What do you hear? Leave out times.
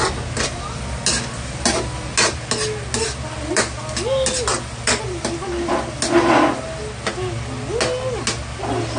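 A metal spatula clinking and scraping against a metal wok, struck repeatedly at an irregular pace, while chopped vegetables are stirred and sautéed with a light sizzle.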